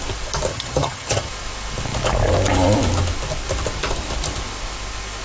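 Computer keyboard typing: scattered, irregular keystrokes as code is entered, with a brief low hum about two seconds in.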